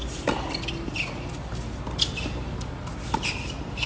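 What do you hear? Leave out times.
Tennis rally on a hard court: sharp pops of racket strings striking the ball and the ball bouncing on the court, trading back and forth at an uneven pace.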